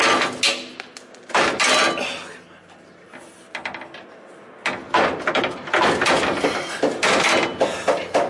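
Metal-on-metal clanks, knocks and scrapes in several clusters, from tools and parts being worked while bolts are loosened on a forklift battery mount. There is a quieter stretch in the middle, then a long busy run of clanking near the end.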